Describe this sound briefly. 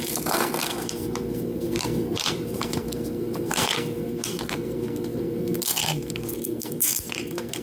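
Thin plastic wrapping being peeled and torn off a plastic toy capsule ball, crinkling and crackling throughout.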